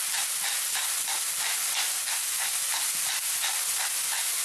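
Diced onions and garlic sizzling in hot olive oil in a non-stick frying pan. Over the sizzle comes a regular crunching, about three strokes a second, from a pepper mill grinding black pepper into the pan.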